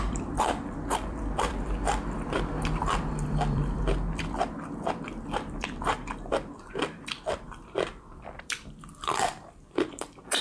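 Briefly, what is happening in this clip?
A person chewing crunchy raw vegetables and food close to the microphone.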